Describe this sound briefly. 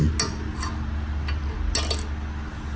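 A few light metallic clicks and clinks.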